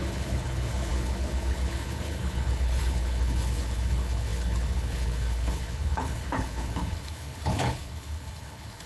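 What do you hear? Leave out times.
Egg and tomato frying in a nonstick pan, stirred and scraped with a wooden spatula, with a faint sizzle.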